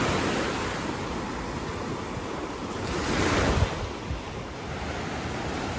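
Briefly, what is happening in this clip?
Small Gulf of Mexico surf breaking and washing over the sand, in a steady wash that swells and falls with each wave.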